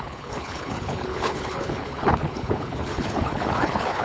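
Motor scooter being ridden, its small engine running steadily under wind noise on the microphone, with a few short knocks.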